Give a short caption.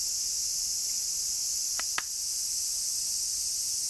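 Cicadas droning in a steady, high-pitched summer chorus.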